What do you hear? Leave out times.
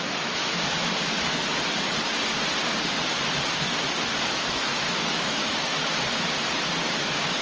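Minoo Falls, a tall waterfall, pouring steadily into its plunge pool: a constant, even rushing hiss of falling water.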